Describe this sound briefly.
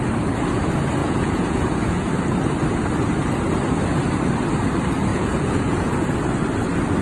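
Whitewater rapids of a fast river pouring over rocks: a loud, steady rushing of water.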